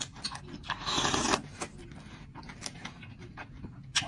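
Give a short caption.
A person eating with mouth noises.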